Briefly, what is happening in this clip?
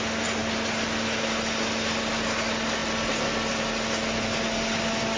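Cardboard baler's electric motor and hydraulic pump running steadily: a constant hum over broad, even machine noise.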